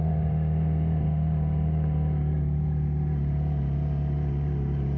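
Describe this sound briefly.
Yamaha XJ6's 600 cc inline-four motorcycle engine running under the rider at a steady, low engine speed.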